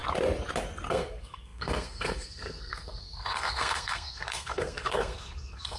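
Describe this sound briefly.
A dog eating dry kibble: a run of irregular crisp crunches as it chews.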